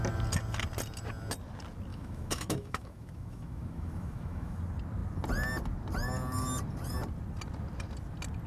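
Clinks and knocks of tie-down strap and transom support hardware being fitted to a boat trailer, then two short squeaky ratcheting zips about five and a half and six seconds in as a tie-down strap is tightened.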